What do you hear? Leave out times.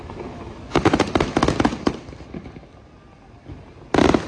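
Fireworks fired in rapid volleys.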